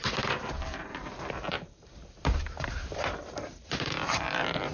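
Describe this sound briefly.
A run of sharp clicks and knocks.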